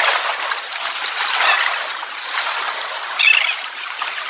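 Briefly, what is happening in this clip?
Greater crested terns giving short, scattered calls over a steady hiss of sea surf, with a few louder surges of water.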